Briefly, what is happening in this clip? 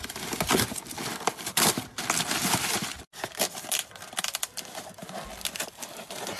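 Cardboard shipping box being torn open by hand.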